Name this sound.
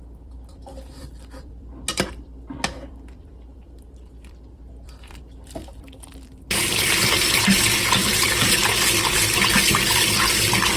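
water tap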